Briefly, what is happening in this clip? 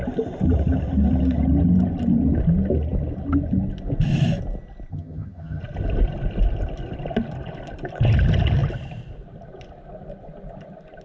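Scuba diver breathing through a regulator underwater: a hissing inhale.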